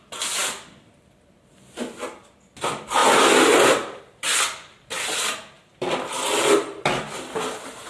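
Steel trowel scraping as it spreads a thin skim coat of facade adhesive over a mesh-reinforced base coat on a ceiling. It comes as about eight separate strokes, the longest and loudest about two and a half seconds in.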